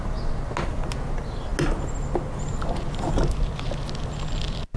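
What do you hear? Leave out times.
Scattered clicks and knocks of hard plastic and a screwdriver as the air cleaner housing of a Honda GC160 engine is worked and pried loose, with the breather hose still holding on to it.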